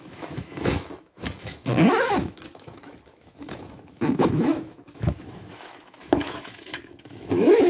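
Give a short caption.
A wheeled laptop trolley bag being packed by hand.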